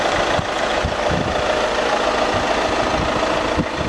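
A vehicle engine idling steadily, with general street noise and irregular low rumbling.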